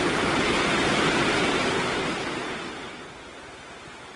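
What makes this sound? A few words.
water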